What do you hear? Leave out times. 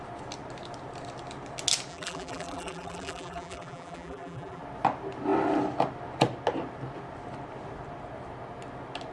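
Hands handling a micro USB cable and a plastic dual battery charger on a wooden desk: scattered small clicks, taps and rubbing.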